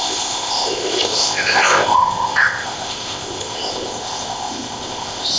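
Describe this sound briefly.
Insects calling in a steady, high-pitched, evenly pulsing buzz.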